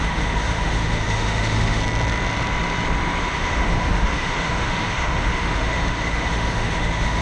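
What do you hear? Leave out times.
A plane's motor and propeller running steadily in flight, heard from a camera mounted on the plane: an even, high whine over a heavy rush of wind noise.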